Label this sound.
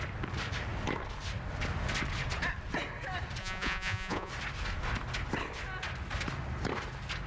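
tennis ball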